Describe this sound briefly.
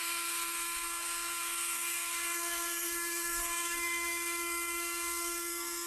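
Proxxon rotary tool with a sanding drum spinning up to a steady high whine.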